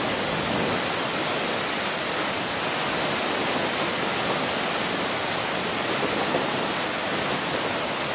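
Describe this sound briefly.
Floodwater pouring over a dam and crashing into the river below: a loud, steady rush of white water that does not let up. The river is in severe flood.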